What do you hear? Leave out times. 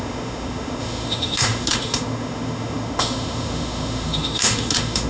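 Orion pulse arc dental welder firing onto a cobalt-chrome dental bridge.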